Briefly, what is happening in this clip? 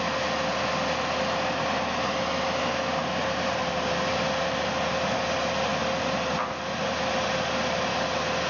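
Knox Kershaw KTC1200 tie crane's engine running steadily as the machine travels on the track, with a steady high whine over the engine noise.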